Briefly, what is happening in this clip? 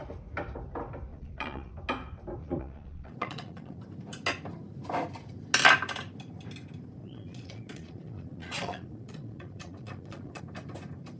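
Scattered clicks and light metal clinks from handling metal tubes, wooden cross bars and a screwdriver on a tabletop.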